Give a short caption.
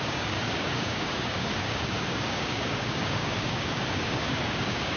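River water pouring over a weir in full flood: a dense, steady rushing roar with no breaks.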